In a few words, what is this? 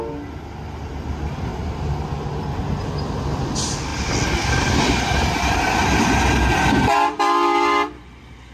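train horn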